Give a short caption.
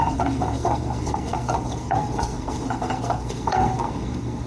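Wooden spatula stirring and scraping egg around a frying pan: a steady patter of small clicks against the pan, with a few sharper knocks.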